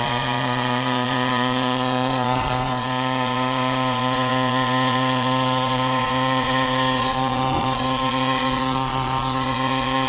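Gas pocket bike's small engine running at steady throttle while riding, holding one unwavering pitch. Its muffler is loose after one of its bolts came out.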